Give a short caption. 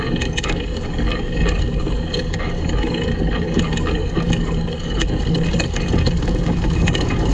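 Small go-kart rolling over bumpy grass, heard from a camera mounted on the kart. Wheels and frame give a steady, dense rumble and rattle, with scattered clicks and knocks.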